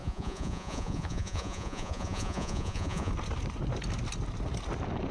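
Downhill mountain bike descending a dirt trail at speed: wind buffeting the helmet camera's microphone over the tyres running on dirt, with frequent rattling clicks and knocks from the bike.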